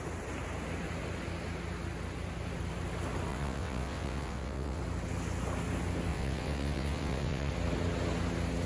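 Small surf waves breaking and washing up a sandy beach, a steady rush that grows gradually louder.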